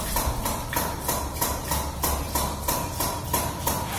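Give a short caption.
Hydraulic ram pump clacking as its waste valve slams shut on each water-hammer cycle.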